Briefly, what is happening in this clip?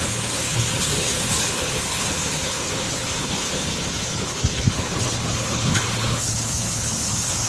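A heavy vehicle engine idling steadily with a low hum.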